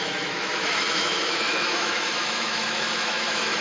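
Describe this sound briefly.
Radio-controlled scale model helicopters in flight: a steady whine from engine and rotors whose pitch slowly falls and rises as they manoeuvre.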